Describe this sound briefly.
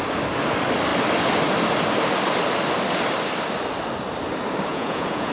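Small lake waves breaking and washing up a sandy shore among boulders.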